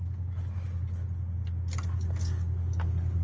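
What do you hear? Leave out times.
Steady low hum from the Box Chevy's starter motor, stuck engaged with the flexplate after cranking instead of disengaging, drawing enough current to dim the lights. It slowly grows louder.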